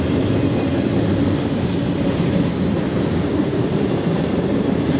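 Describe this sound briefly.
Cars of a double-stack intermodal freight train rolling past close by: a steady, loud rumble and clatter of steel wheels on rail.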